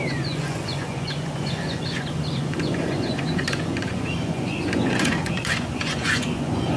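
Birds chirping throughout, with short falling whistles. About three seconds in, and again in a cluster a little later, come short sharp knocks and scrapes from the ramrod seating the over-powder wad down the flintlock shotgun's bore.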